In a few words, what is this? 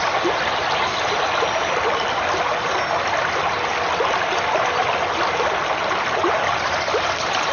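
stream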